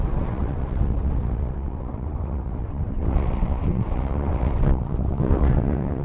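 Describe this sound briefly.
Wind rushing over an action camera's microphone during a paraglider flight.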